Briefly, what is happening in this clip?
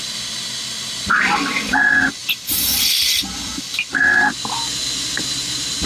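CNC milling machine cutting a metal dome under coolant. Short tones and hissing bursts come first.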